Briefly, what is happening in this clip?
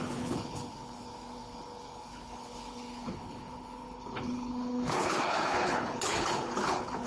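Trapezoid roof-sheet roll forming machine running with a steady hum.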